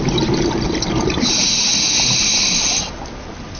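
A scuba diver breathing underwater: bubbly, gurgling exhaled air at first, then a steady hiss of inhaling through the regulator for about a second and a half, stopping a little after the middle.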